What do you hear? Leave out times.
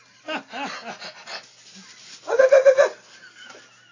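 Wordless, pitched vocal sounds.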